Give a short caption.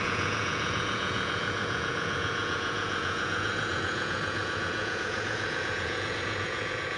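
Radio-controlled model Komatsu HD405 dump truck running with a steady, engine-like drone.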